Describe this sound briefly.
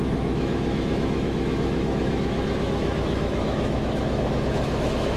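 Boeing B-17 Flying Fortress's Wright R-1820 Cyclone nine-cylinder radial engines running, heard from inside the bare aluminium fuselage as a loud, steady drone with a fast, even throb.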